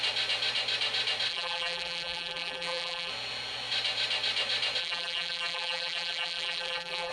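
Sound system of an MTH RailKing Pennsylvania Railroad M1a O-gauge steam locomotive (Proto-Sound 2) playing standing-engine startup sounds. A rapid pulsing hiss of about four to five beats a second comes in two runs, one ending about one and a half seconds in and the other from about three and a half to six and a half seconds in, over a steady low hum.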